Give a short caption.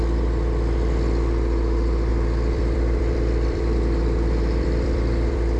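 A fishing boat's engine running steadily under way, a constant loud drone with a steady hum.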